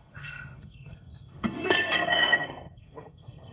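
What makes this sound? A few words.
farm animal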